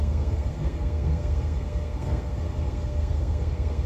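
A motor yacht's main engines running at low power during berthing, heard on deck as a steady low rumble.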